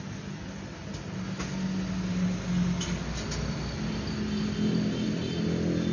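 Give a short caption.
Road traffic, mostly motorcycles, passing close by, heard from inside a stationary car.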